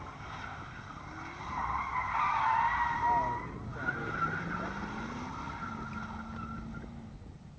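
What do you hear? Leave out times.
A car's tyres squealing as it slides hard around the cones.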